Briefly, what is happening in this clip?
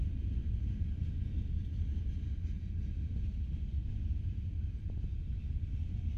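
Freight train cars (covered hoppers, coil steel cars and boxcars) rolling past close by, a steady low rumble of steel wheels on the rails.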